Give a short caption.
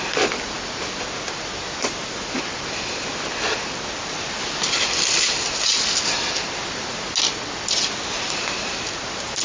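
Close handling of a fine metal chain and a paper card: scattered small sharp clicks and light rustles.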